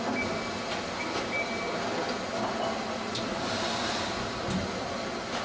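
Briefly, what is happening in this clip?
Yushin RAII-a-800S full-servo traverse take-out robot and its injection moulding machine running in a large exhibition hall.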